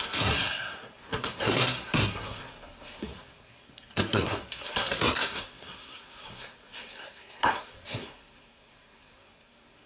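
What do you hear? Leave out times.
Cardboard monitor box and its foam packing being handled: a run of scrapes, rustles and knocks.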